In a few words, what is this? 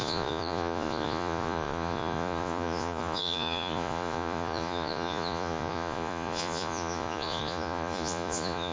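songbird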